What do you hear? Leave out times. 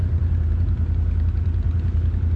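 ATV engine running steadily while riding, with a heavy low rumble throughout.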